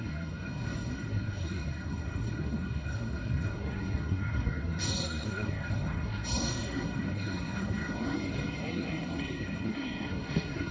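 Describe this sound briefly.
CPKC 149, a double-stack intermodal freight train of loaded container well cars, rolling past: a steady rumble of wheels on rail.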